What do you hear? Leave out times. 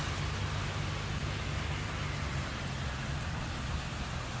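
Steady rushing of rain and wind.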